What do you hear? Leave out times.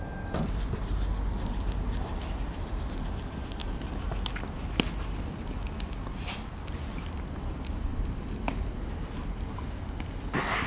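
Wood fire crackling with scattered sharp pops.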